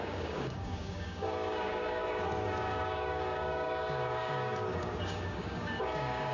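Diesel freight locomotive's multi-chime air horn: a long steady blast of several notes lasting about three and a half seconds, a short break, then another blast starting about five and a half seconds in. Rail car wheels click over the rails beneath it.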